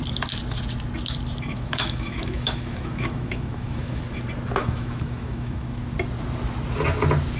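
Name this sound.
metal parts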